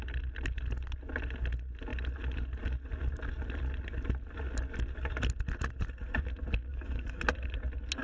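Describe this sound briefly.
Mountain bike riding over a forest trail, heard from a bike- or helmet-mounted action camera: a constant low rumble of wind on the microphone and tyres on the ground, with frequent short clicks and rattles from the bike.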